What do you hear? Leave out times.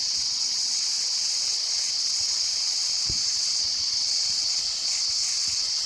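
Coil tattoo machine buzzing steadily as it inks a tattoo.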